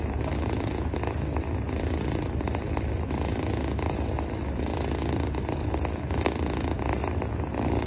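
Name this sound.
cat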